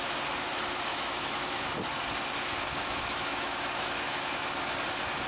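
Marine travel lift's engine running steadily as the lift hoists a sailboat out of the water in its slings, with one short knock about one and a half seconds in.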